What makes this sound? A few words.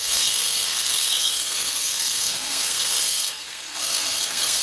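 angle grinder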